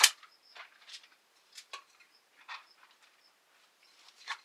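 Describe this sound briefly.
Cooked rice being spooned out and weighed for meal-prep portions: scattered scrapes, clicks and knocks of a spoon and container.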